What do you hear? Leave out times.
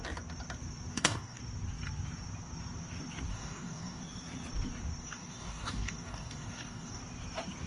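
A steady high insect drone, like crickets, with a few sharp metal clicks and soft knocks from hand work on a lawn tractor engine's rocker arm and flywheel.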